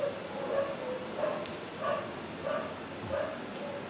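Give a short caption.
A dog barking faintly, a string of short barks spaced irregularly.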